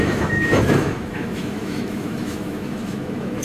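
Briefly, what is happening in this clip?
Milan Metro line M5 driverless train.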